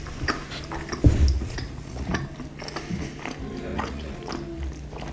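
Close-miked chewing of a mouthful of pizza, with scattered short wet mouth clicks. A louder low thump comes about a second in.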